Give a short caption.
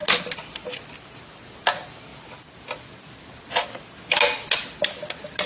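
Steel screwdriver tip clicking and scraping against a C-clip and the splined output shaft of an automatic transmission as the clip is pried out of its groove. Irregular sharp metal clicks.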